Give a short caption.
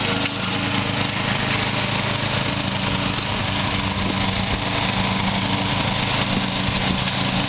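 Massey Ferguson MF2012 ride-on mower's engine running steadily under load as its deck tops long paddock grass.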